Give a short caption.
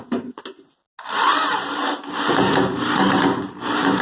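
Corded electric drill working into the edge of an MDF cabinet panel during carcass assembly: a few short blips.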